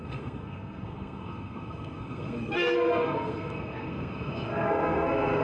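Metro-North M7 electric commuter train sounding a short, sharp horn blast about two and a half seconds in, then coming in louder from about four and a half seconds in, with a steady chord of tones over its running noise.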